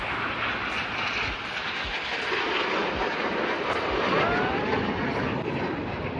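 Several jet aircraft flying past in formation: a steady broad jet noise that swells to its loudest about four seconds in, with a faint whining tone gliding upward through it.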